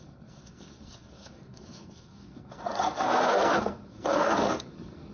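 A hand rubbing across a clay-smeared work board: two rough strokes about two and a half seconds in, the second one shorter.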